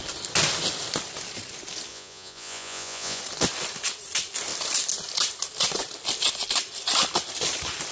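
Machete trimming freshly dug bamboo shoots among dry leaf litter: irregular sharp cracks and rustles, thickest in the second half.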